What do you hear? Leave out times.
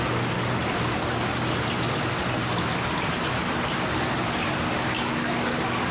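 Water trickling steadily down the panels of several Adagio indoor water fountains into their pebble-filled basins, with a steady low hum underneath.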